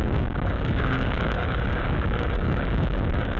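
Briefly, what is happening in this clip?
Motorcycle engine running under way, picked up by a camera mounted on the frame right next to the engine block, so it is loud and harsh.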